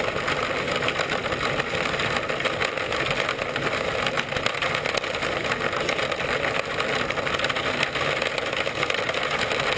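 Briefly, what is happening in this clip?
Mini Sprint race car's engine running hard, heard from the onboard camera during a heat, a loud, steady, dense din that keeps going without a break.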